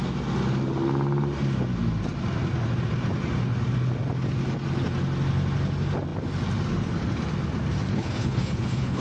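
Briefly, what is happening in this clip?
Motor vehicle engine running steadily and close.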